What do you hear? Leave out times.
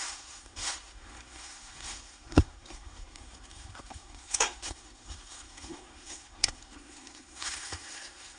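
Hand trowel digging and scraping in forest soil and dry leaves, with dirt scooped into a sifting screen, while a trap set is dug for a foothold trap.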